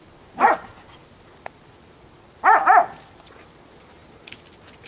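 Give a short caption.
Dog play-barking.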